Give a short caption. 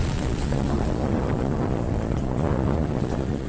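Wind buffeting the phone's microphone over the steady wash of surf, swelling and easing in slow surges.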